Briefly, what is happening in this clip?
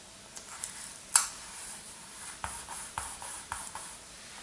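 Fingers pressing and rubbing a paper sticker onto a planner page.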